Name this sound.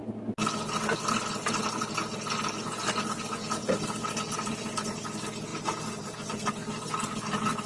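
frying food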